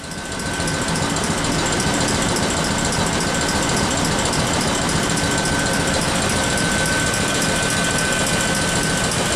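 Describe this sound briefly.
AK-3 reciprocating air compressor on an Ohmi Railway 700 series electric railcar (rebuilt Seibu 401 series) running steadily.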